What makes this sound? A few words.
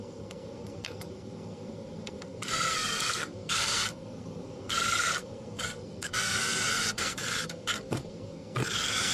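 cordless driver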